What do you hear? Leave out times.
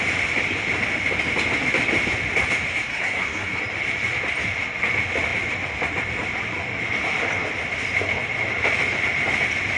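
Passenger train coaches running at speed, heard from an open coach window: a steady rush and rumble of wheels on rails, with scattered clicks of rail joints and a steady high-pitched tone throughout.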